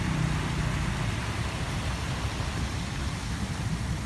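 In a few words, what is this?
ambient noise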